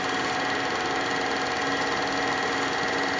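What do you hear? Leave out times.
Film projector running: a steady mechanical whir and hum with a constant hiss, unchanging throughout.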